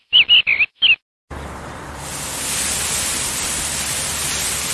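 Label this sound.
bird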